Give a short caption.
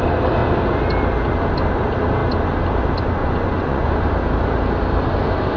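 Steady road and engine noise of a car at highway speed, heard from inside the cabin.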